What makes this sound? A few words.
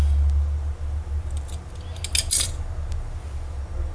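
metal tool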